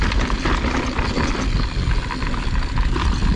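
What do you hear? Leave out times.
Mountain bike riding fast down a dry dirt trail: tyres rolling and crunching over dirt and small rocks, the bike rattling over bumps, with a steady low rush of wind on the camera microphone.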